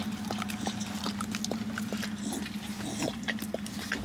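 A dog licking whipped cream out of a small plastic cup: quick, irregular wet licks and tongue smacks against the cup, over a steady low hum.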